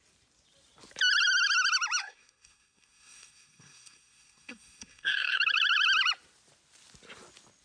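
Alpaca humming: two high, wavering hums, each about a second long, one just over half a second in and one about four and a half seconds in.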